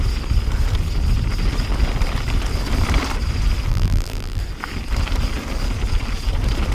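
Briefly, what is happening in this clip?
Mountain bike descending rocky dirt singletrack: heavy wind rumble on the camera microphone, with tyres crunching over dirt and stones and the bike rattling over bumps. A thin steady high whine runs underneath.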